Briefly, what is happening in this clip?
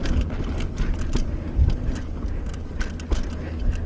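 Mountain bike rolling down a dirt singletrack, with wind rumbling on the microphone and frequent sharp clicks and rattles from the bike jolting over the rough trail.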